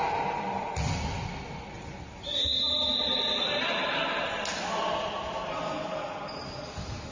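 Indoor sports-hall game sounds: players' voices and ball thuds, with a short, loud, high-pitched referee's whistle blast a little past two seconds in.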